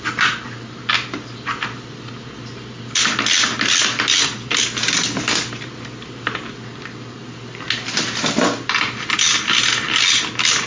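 Socket ratchet clicking as the front brake caliper's mounting bolts are run in and tightened: a few scattered clicks, then two spells of rapid ratcheting, one about three seconds in and another about eight seconds in.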